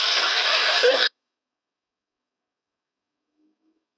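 A steady hiss runs for just over a second, then the sound cuts off abruptly into dead silence for about three seconds: the audio drops out.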